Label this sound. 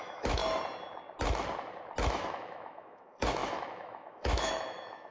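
pistol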